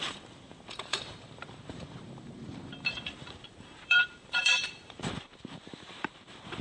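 Metal tent stakes clinking as they are worked loose and handled in the snow: scattered light clicks, with two loud, briefly ringing metallic clinks a little past three and a half and four and a half seconds in.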